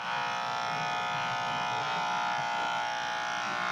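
Corded electric pet clipper running with a steady buzz as it shaves a small dog's coat.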